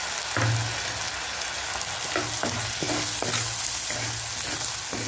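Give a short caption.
Chopped onions, green chillies and tomatoes sizzling in oil in a clay pot.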